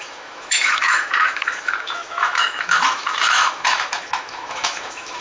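Stainless steel murukku press being screwed shut by hand, its threaded lid and plunger rod turning. Starting about half a second in, it gives a run of irregular metallic clicks and scrapes that lasts about four seconds.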